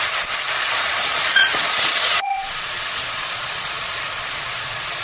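Chopped onion, capsicum and beetroot sizzling in hot mustard oil in a kadhai, with the ginger-garlic paste just added. The loud hiss drops suddenly about two seconds in, then goes on as a quieter steady sizzle.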